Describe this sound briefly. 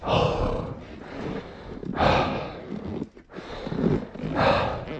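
Suzuki Bandit 1200's inline-four engine running steadily at idle.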